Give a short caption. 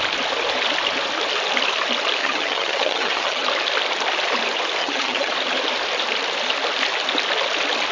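Steady rushing of flowing water, unbroken throughout, with a few faint low bumps now and then.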